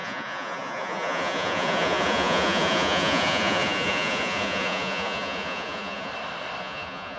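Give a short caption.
Class 187 Bombardier TRAXX electric locomotive running light past at speed.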